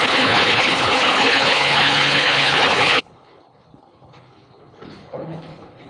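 Corded electric drill running hard, boring into a plastered wall for about three and a half seconds, then stopping abruptly. A few faint knocks follow.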